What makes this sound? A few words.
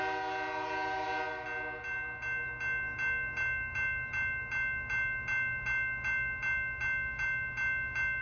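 train horn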